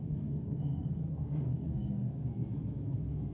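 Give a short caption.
Crate-engine dirt sportsman modifieds running slowly under caution, a steady low engine drone.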